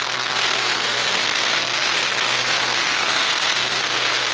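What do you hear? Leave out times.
Steady drone of a single-engine light aircraft's engine and propeller heard from inside the cockpit, with a steady low hum under a dense rush of airflow noise, on the landing approach.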